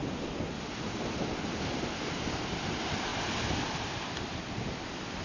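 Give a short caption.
Ocean surf breaking and washing ashore in a steady rush.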